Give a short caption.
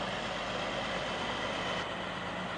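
Caterpillar C12 inline-six diesel of a Freightliner FLD120SD tri-axle dump truck running steadily as the truck drives on gravel.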